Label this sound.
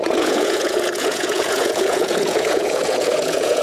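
water pouring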